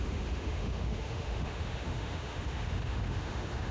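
Steady outdoor background noise: a low, fluctuating rumble under an even hiss.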